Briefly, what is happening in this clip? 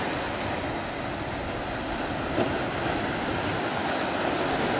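Sea surf breaking and washing against shoreline rocks.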